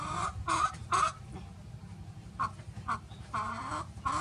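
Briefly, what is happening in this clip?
A naked-neck chicken clucking, about a dozen short calls at an uneven pace.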